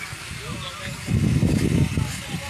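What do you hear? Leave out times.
Men laughing hard.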